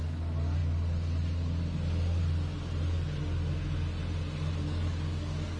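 A motor vehicle's engine running steadily, close by, as a loud, even, low drone that holds one pitch.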